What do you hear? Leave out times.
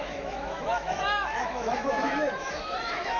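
Several people talking over one another, overlapping chatter with no single voice standing out.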